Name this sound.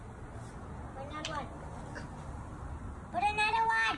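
child voice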